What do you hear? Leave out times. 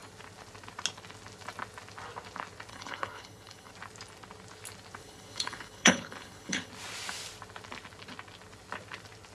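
Chopsticks and a ladle clinking and knocking against a clay donabe hotpot while its contents are arranged and skimmed.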